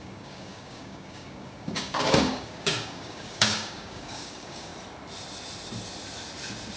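Washing up at a kitchen sink: a short rush of noise about one and a half seconds in, then two sharp clinks of crockery being set down, and in the last couple of seconds water starts running softly from the tap.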